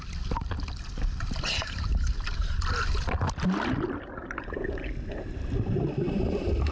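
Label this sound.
water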